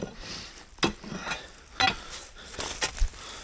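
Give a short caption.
About eight sharp knocks at irregular intervals, each a tool striking something hard.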